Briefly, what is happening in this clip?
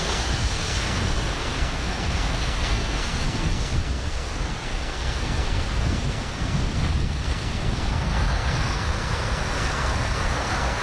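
Rough sea surf and the rush of boats' wakes and spray, with wind buffeting the microphone in a steady low rumble.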